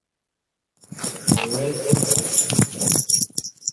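Handling noise over a video-call microphone: rustling and clatter with several sharp knocks and clicks, cut in and off abruptly by the call's audio gate.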